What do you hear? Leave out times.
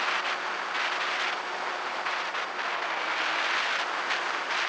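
Multiplex EasyStar's electric pusher motor and propeller running steadily in flight, heard from on board the plane, with wind rushing over the microphone.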